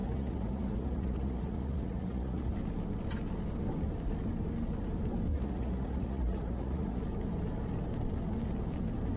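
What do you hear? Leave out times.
Steady low road and tyre noise heard from inside a car driving on a wet road in the rain, with a few brief, irregular knocks.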